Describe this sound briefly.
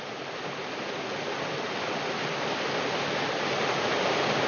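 Rocky mountain stream rushing over boulders: a steady rush of white water that fades in gradually and grows louder.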